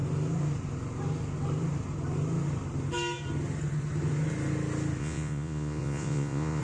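A motor vehicle engine running steadily with a loud low hum, and a short car horn toot about two and a half seconds in.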